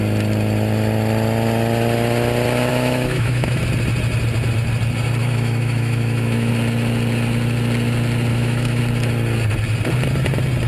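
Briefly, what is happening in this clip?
Onboard sound of a sport motorcycle engine under hard acceleration on a race track.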